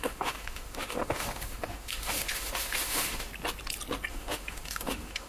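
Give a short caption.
Close-miked eating: a person biting into and chewing soft, chewy braised lamb intestines, a steady run of wet smacking and mouth clicks, with the occasional louder slurp as a long strand is sucked in.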